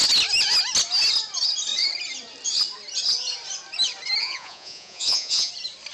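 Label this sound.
lorikeet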